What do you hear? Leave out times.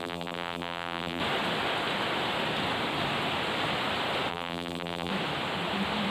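Steady rain falling on paving, puddles and potted plants, a dense, even hiss.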